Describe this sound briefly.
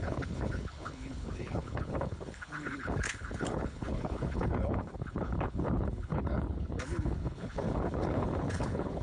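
Ducks quacking repeatedly in short calls, with wind rumbling on the microphone.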